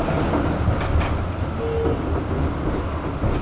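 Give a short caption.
Tram heard from inside the passenger cabin while running along the line: a steady rumble of steel wheels on rails.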